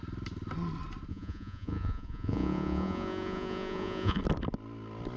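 Avantis 250 enduro motorcycle engine pulling over rough forest ground, with revs rising about two and a half seconds in. A few sharp knocks near four and a half seconds in, then the engine pulls on.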